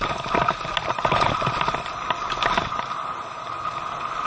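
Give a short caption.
Mountain bike descending a dirt forest trail at speed: a steady rush of tyre and riding noise, broken by frequent sharp clacks and rattles from the chain and bike over bumps.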